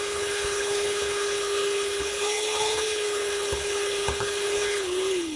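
Cordless handheld vacuum cleaner running at a steady high motor whine, used without its nozzle, with a few faint ticks. About four and a half seconds in it is switched off and the whine falls in pitch as the motor winds down.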